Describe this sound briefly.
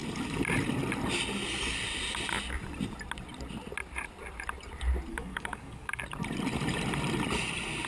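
Scuba diver breathing through a regulator underwater: hissing inhalations alternating with gurgling rushes of exhaled bubbles.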